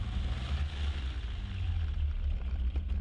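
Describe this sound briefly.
Flex-wing microlight trike's engine and pusher propeller running at taxi power.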